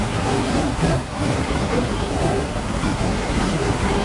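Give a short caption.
Strong wind rushing and buffeting over the microphone, with the BMW R1200 GS Adventure's boxer-twin engine running underneath at road speed. The noise is loud and steady throughout.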